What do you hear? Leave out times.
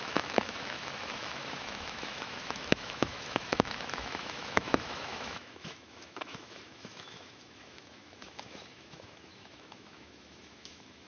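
Heavy rain falling steadily on wet ground and leaves.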